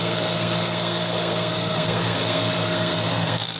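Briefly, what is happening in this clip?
A Juki feed-off-the-arm chainstitch industrial sewing machine running fast as a garment seam is stitched.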